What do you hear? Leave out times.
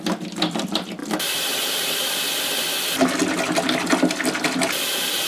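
Water running from a kitchen faucet into a plastic jug.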